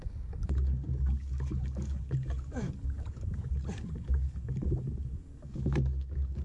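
Jet ski engine idling with a low, steady rumble and hum, with occasional splashes and knocks as a hooked kingfish is brought alongside.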